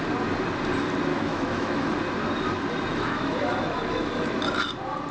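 Squelching of a hand kneading and smearing a wet mustard, turmeric and poppy-seed paste onto pieces of rui fish in a steel bowl. It is heard over steady background noise, with a sharp knock against the bowl about four seconds in.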